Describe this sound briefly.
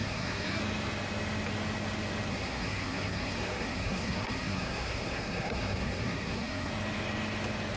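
Steady mechanical hum with several held tones. A few sharp ticks sound over it.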